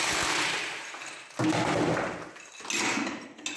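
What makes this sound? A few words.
rotary hammer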